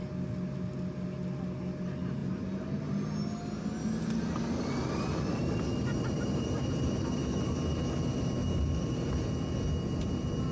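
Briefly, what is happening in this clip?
Embraer ERJ-145's two rear-mounted Rolls-Royce AE 3007 turbofans spooling up to takeoff thrust, heard from inside the cabin.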